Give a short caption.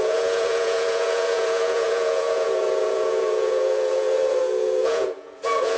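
Steam whistle blowing a steady chord of several notes over a hiss of steam.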